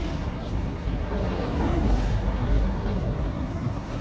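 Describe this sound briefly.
Outdoor traffic noise: a steady low engine rumble.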